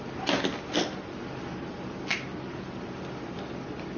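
Three short, sharp clicks, two close together about half a second and a second in and a third a little past two seconds: a clear plastic ruler and a dry-erase marker being set down on a hard surface.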